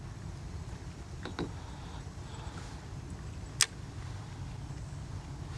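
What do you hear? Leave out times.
Pedal drive of a Perception Pescador Pilot 12.0 kayak running with a low, steady whir as the kayak is manoeuvred to hold position in deep water. A few short clicks come through it.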